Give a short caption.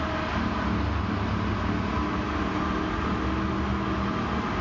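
Heavy diesel engines of snow-removal machinery running steadily: a snowblower throwing snow into a dump truck.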